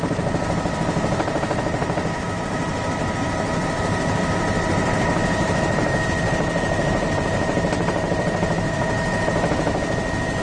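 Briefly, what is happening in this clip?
Helicopter in steady cruise flight: a rapid rotor chop under a constant turbine and gearbox whine, holding an even level throughout.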